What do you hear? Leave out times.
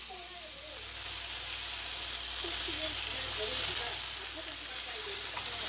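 Thin slices of pork belly frying in a nonstick pan.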